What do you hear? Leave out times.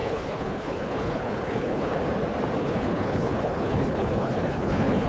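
Ocean surf: waves breaking and washing in a steady rush of noise.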